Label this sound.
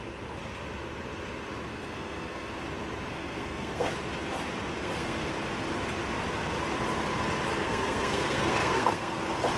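diesel locomotive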